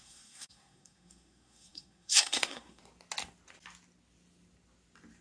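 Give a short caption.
Plastic food packaging handled and unpacked by hand: a sharp click of a plastic lid.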